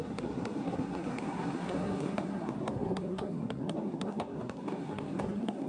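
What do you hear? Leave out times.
A horse's hooves clip-clopping on a paved street as it pulls a cart, a quick, even run of sharp clicks over a steady rumble of the ride.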